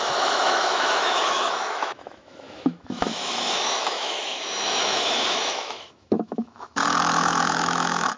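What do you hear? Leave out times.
Corded circular saw cutting lumber and OSB sheet, alternating with a cordless drill driving screws into the wood. The tools run in several separate bursts that start and stop abruptly.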